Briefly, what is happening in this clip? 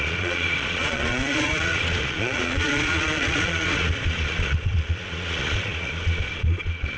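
2017 KTM 250 SX two-stroke motocross engine revving hard, its pitch rising and falling with the throttle and gear changes, heard from the onboard camera.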